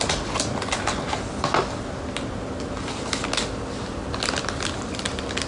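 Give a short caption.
Snack packaging being handled and opened: irregular crinkles and sharp clicks from a plastic wrapper and a cardboard box.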